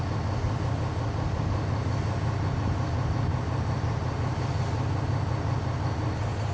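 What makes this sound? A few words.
train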